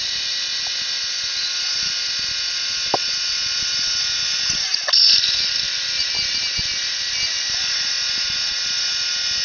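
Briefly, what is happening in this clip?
Homemade lathe running, its carbide insert turning down a metal shaft.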